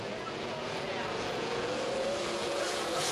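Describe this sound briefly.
Winged sprintcars' V8 engines racing on a dirt oval. The pack's engine notes rise and fall in pitch as they power through the turns and down the straight.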